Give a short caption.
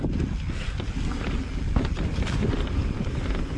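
Mountain bike rolling down a dirt trail: wind buffeting the microphone over tyre noise, with the bike clattering and knocking over rocks and bumps.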